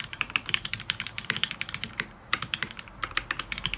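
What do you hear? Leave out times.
TGR Jane V2 mechanical keyboard typed on steadily and quickly, a continuous run of keystrokes with no pauses. It has lubed vintage black Cherry MX linear switches with 60 g springs on a brass plate, and lubed stabilizers.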